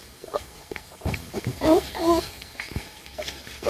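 A puppy giving two short whining yips, one right after the other about two seconds in, over faint scratching from its paws.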